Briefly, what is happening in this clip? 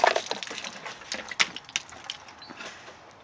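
Water sloshing and splashing in a plastic poultry water dish being handled and tipped out.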